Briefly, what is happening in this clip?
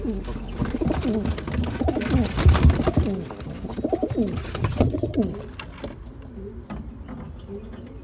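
Tippler pigeons cooing, repeated low rising-and-falling coos throughout, broken by several louder stretches of noise with thumps.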